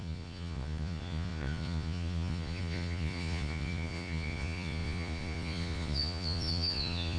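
Australian bush birds calling over a steady low outdoor rumble: one long held whistle about two and a half seconds in, then a run of quick, stepping-down high notes and a short fast trill near the end.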